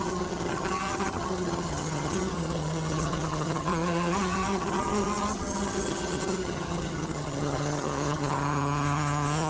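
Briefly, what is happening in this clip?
Racing kart's two-stroke engine heard from on board, pitch climbing as it accelerates down each straight and dropping back into the corners, over and over through a lap.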